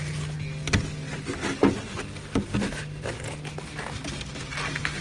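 Rubber-backed artificial grass mat being peeled up and handled inside a wooden nesting box: scraping and rustling, with a few knocks against the wood, the sharpest about two seconds in. A steady low hum runs underneath.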